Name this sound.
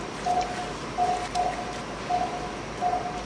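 patient monitor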